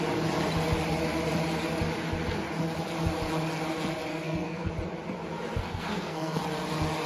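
Formula E electric race cars running on a street circuit, heard from trackside against a steady background din.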